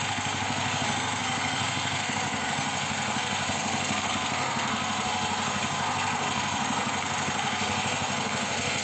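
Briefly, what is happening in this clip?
Petrol engine of a homemade mini tractor idling steadily, driving its belt-driven hydraulic pump.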